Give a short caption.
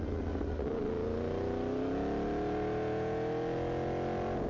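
Yamaha R1's crossplane inline-four engine running on the move.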